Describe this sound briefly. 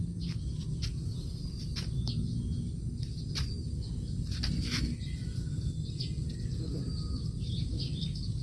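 Outdoor garden ambience.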